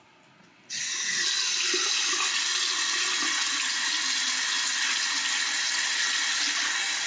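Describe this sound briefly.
Bathroom sink tap running hard into the basin.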